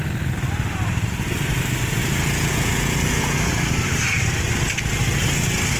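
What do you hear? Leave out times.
Several small motorcycles running in a group, their engines giving a steady low hum. People talk faintly over the engines.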